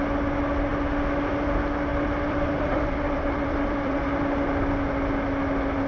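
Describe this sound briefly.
Lyric Graffiti e-bike's electric motor whining steadily under power.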